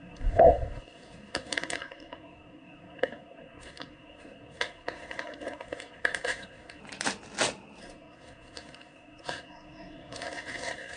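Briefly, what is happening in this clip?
Paper crinkling and tearing in short, scattered rustles as a folded paper surprise packet is opened by hand.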